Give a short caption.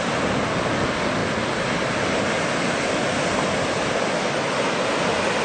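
Small ocean waves breaking and washing up a sandy beach, a continuous surf that swells and eases with each wave, with wind buffeting the microphone.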